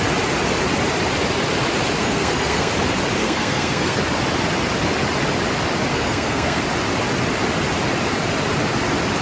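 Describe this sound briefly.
Shallow stream water rushing and splashing over small mossy cascades: a steady, even rush of water.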